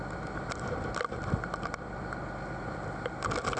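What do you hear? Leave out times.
Boat under way in heavy rain and strong wind: wind and spray rushing over the open deck, with the boat's engine running steadily underneath.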